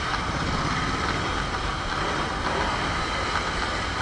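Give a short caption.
Honda NC750 motorcycle on the move.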